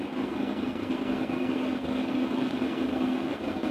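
A steady low machine hum with a faint constant tone and no changes.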